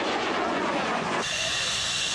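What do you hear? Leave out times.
Military jet engines: a jet passes, its roar dropping in pitch as it goes by. After an abrupt cut comes a steady high-pitched jet whine.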